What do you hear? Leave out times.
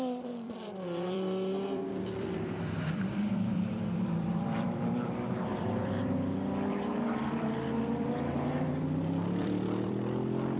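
Ferrari 599 SA Aperta's V12 running hard on a race track, its pitch repeatedly climbing and dropping again through gear changes and as the car passes.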